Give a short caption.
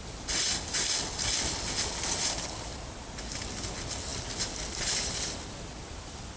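White-tailed deer buck's hooves crunching and shuffling in dry fallen leaves, in several short bursts.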